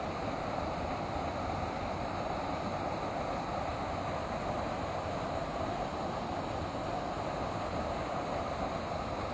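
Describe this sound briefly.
A waterfall on a mountain creek, water rushing in a loud, steady, even hiss.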